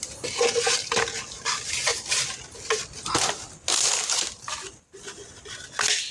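Muddy bamboo trap tubes knocking and scraping against each other and on wet mud as a mud lobster trap is handled and reset by hand: a series of irregular hollow knocks and clicks over crackling handling noise, the loudest knock about three and a half seconds in and another near the end.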